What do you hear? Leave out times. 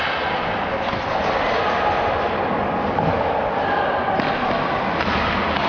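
Ice hockey skates gliding and scraping on rink ice. Rushing air noise comes through on a body-worn camera's microphone, with a low rumble now and then.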